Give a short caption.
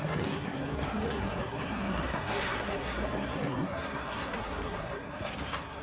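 Steady running noise of a tram heard from inside the car: wheels on rails with a low hum and scattered clicks and knocks.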